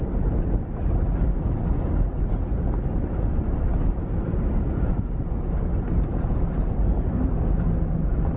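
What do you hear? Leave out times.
Wind rushing over the microphone on top of the engine and road noise of a moving vehicle, loud and steady.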